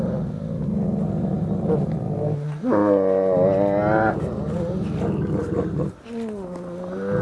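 Gray wolves in a dominance pin: a low, continuous growl, broken about two and a half seconds in by a loud, drawn-out whining cry lasting about a second and a half. Growling follows, and a second, lower whine begins near the end, the sound of the pinned wolf submitting.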